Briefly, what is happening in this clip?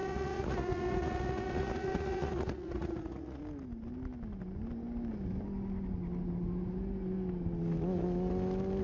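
Kawasaki ZX-6R 636 inline-four sportbike engine run hard on a track lap.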